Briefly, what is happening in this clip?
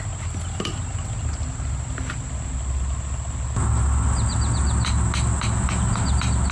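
Knife strokes whittling a wooden atlatl.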